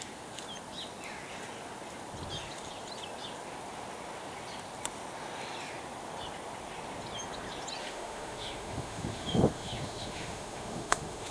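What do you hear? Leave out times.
Birds chirping throughout over a steady outdoor background hiss.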